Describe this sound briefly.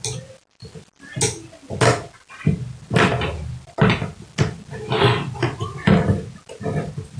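Plastic K'nex rods and connectors clicking and knocking as a K'nex toaster model is handled and shifted on a wooden tabletop: irregular sharp knocks, some in quick clusters.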